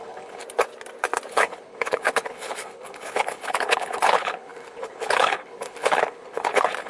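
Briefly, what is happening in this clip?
Packing tape being cut and torn off a small cardboard parcel, with irregular scratchy crinkles, taps and clicks as the box is handled.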